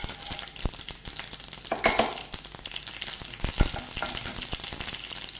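Chana dal and urad dal sizzling in hot oil with mustard and cumin seeds in a non-stick kadai, with scattered sharp crackles. A wooden spatula stirs the seeds and dal through the oil, giving a few louder knocks.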